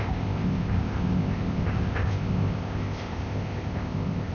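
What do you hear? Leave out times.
Chalk tapping and scratching on a chalkboard as words are written, a few faint strokes over a steady low hum that is the loudest sound.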